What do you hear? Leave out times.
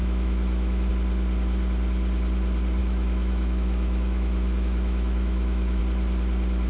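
Bucket truck's engine running steadily at idle, driving the hydraulic pump that powers the aerial boom as it is moved.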